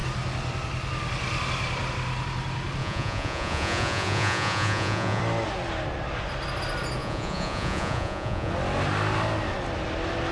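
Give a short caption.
Italika D125 125cc mini scooter engine running steadily while cruising, with wind and road noise.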